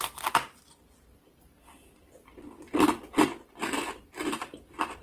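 A person biting into a crusty piece of food with a few quick crunches. After a pause of about two seconds, steady chewing follows at about two or three chews a second.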